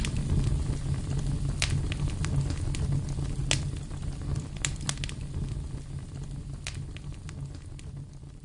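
Wood fire in a fireplace crackling, with scattered sharp pops over a low steady rumble, fading out gradually toward the end.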